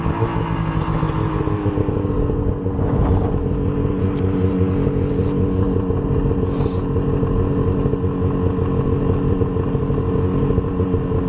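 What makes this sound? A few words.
snowmobile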